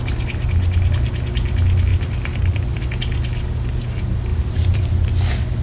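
Steady low hum of room noise, with faint scattered ticks and a few brief soft scrapes near the end as a stick stirs white epoxy resin in a small plastic cup.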